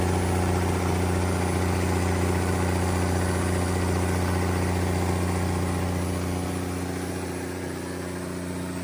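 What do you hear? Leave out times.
Cummins QSX15 15-litre inline-six diesel engine of a 500 kW generator set running steadily at constant speed, together with its engine-driven radiator fan.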